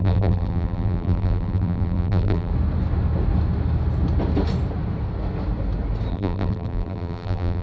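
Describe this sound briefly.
Isumi Railway Type 350 diesel railcar on the move, heard from inside the car: a steady low diesel engine drone.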